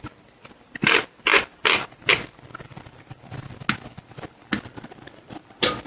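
Drained, cooked carrot slices tipped out of a plastic colander into a bowl: four short scraping knocks about half a second apart, then a few fainter ones. One more knock comes near the end as the colander is set down on a glass bowl.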